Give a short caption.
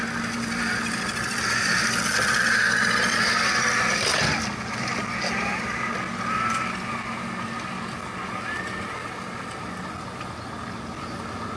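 Radio-controlled scale crawler trucks running, with the steady whine of their electric motors and gearboxes.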